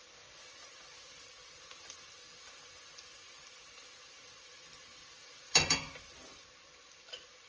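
Diced onions frying in coconut oil in a stainless steel stockpot, sizzling steadily. A pair of sharp knocks about five and a half seconds in and a lighter knock near the end.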